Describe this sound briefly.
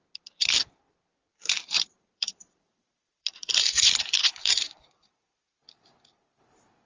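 Rustling and clicking from things being handled, in short bursts.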